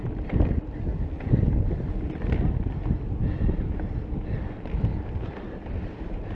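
Wind buffeting the microphone while a mountain bike runs fast down a dirt trail. The tyres rumble over the ground, and the bike rattles and knocks at each bump.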